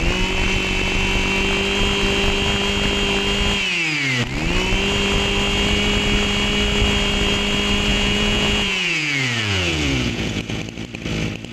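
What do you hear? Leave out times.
Echo 26 cc two-stroke brush cutter engine revved up to a steady high whine.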